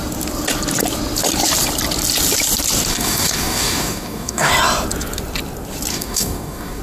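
A shovel digging into wet tidal mud after a burrowing clam: several short, sharp strikes and scrapes of the blade, and a longer wet squelch about four and a half seconds in.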